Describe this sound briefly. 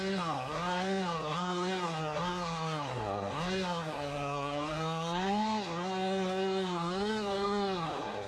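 Chainsaw running steadily.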